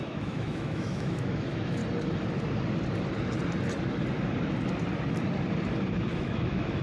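Jet airliner's engines on the runway across the water: a steady low rumble that grows a little louder.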